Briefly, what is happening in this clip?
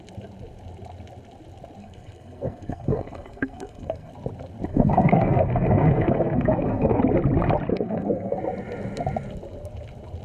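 Scuba diver breathing through a regulator underwater. There are four long rushes of exhaled bubbles, with quieter intake hiss between them.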